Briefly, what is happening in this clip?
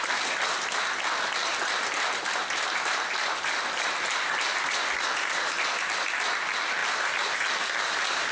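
Small crowd applauding steadily and without a break: a minute of applause, the lucha libre tradition for honouring someone who has died.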